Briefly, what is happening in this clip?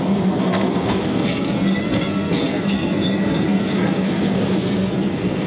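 An old Kolkata electric tram running along street track, heard from inside the open-windowed car: a steady low hum under a continuous rumble, with the rattle and clack of the wheels and the loose wooden car body.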